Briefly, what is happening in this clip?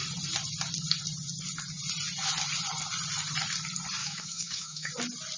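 Sabudana pakoras deep-frying in hot oil, a steady sizzle, with a slotted steel spatula knocking and scraping against the pan now and then as they are turned. A low hum runs underneath for much of it.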